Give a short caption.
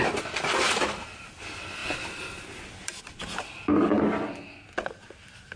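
A camera being handled and set against objects on a kitchen counter: scattered knocks, rubbing and clatter of things being moved.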